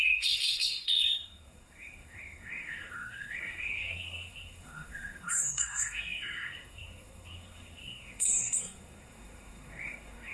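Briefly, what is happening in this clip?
Orange-headed thrush singing.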